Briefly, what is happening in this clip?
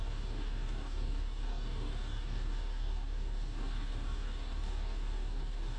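Small fishing boat's engine running steadily.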